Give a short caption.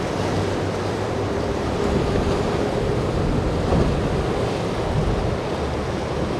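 Surf and breaking waves rushing continuously, with wind buffeting the microphone.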